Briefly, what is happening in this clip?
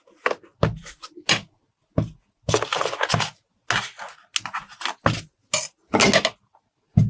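Metal spatulas knocking and scraping on a cold steel ice-cream plate: irregular sharp clicks and taps.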